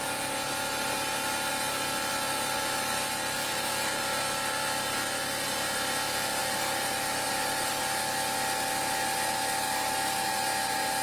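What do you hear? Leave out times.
Large hydraulic swaging press running while it works a heavy steel wire rope sling.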